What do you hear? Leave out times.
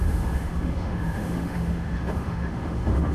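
Keifuku (Randen) tram car 631 running, heard from on board.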